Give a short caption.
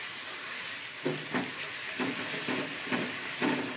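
Onion-tomato masala with spice powders and ginger-garlic paste sizzling in hot oil in a non-stick kadhai, with repeated soft scrapes of a silicone spatula stirring it. The masala is being fried until done.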